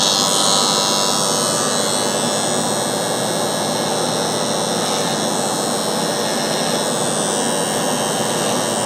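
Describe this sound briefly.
Cordless electric hair trimmer running with a steady buzzing hum as its blade cuts along the hairline above the temple.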